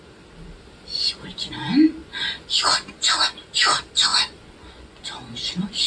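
A woman whispering softly in short breathy bursts, roughly two a second, as she acts out the mouse eating the food.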